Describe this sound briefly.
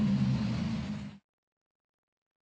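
Turbocharged Toyota Supra engine on a chassis dyno making a full-throttle pull worth 959 horsepower at the wheels.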